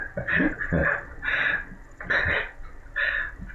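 A man laughing quietly to himself: breathy chuckles in quick bursts at first, then spaced-out puffs that thin out toward the end.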